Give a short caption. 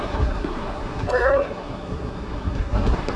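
Wind buffeting the microphone over the rumble of mountain-bike tyres rolling on snow and ice.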